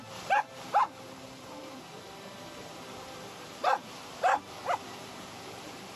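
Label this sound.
dog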